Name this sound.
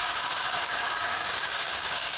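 frying pan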